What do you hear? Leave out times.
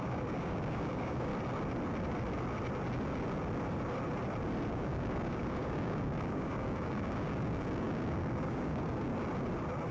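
Steady, loud wind rush over the microphone of a camera riding along on a moving bicycle, with road noise from the tyres underneath.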